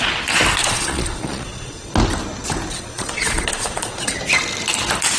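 Table tennis rally: the plastic ball knocking off bats and table in quick irregular strikes, with brief high squeaks of shoes on the court floor. The loudest is a single thump about two seconds in.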